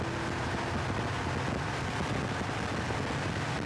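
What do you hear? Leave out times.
Two cars, a Dodge Charger Scat Pack and an Infiniti Q50 Red Sport, racing, heard from inside one of them.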